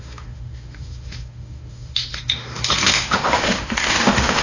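Packaging being handled in the gun box: a couple of light clicks about two seconds in, then steady crinkling and rustling, growing louder toward the end.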